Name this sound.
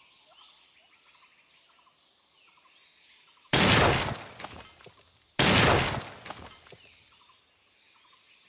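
birds and gunfire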